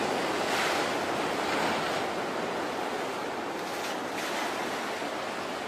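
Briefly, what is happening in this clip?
Sea waves breaking and washing up the beach.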